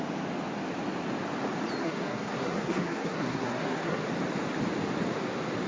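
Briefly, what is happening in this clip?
Ocean surf washing up on a sandy beach: a steady, even rush of waves.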